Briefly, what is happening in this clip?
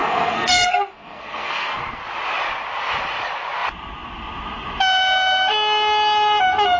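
Locomotive-hauled passenger trains running past, with a loud rumble and wheel noise.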